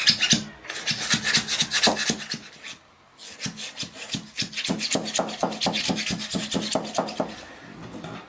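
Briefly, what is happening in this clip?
Sodium-silicate sand being rammed down into a cylindrical mold with a rod: a quick run of gritty thuds and scrapes, in three bursts with short pauses between them.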